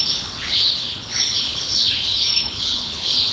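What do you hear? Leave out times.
Birds chirping.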